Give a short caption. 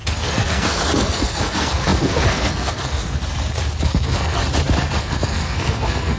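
Wind gusting over the microphone.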